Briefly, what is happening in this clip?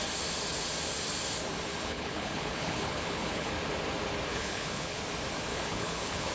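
Masterwood 5-axis CNC machining centre running.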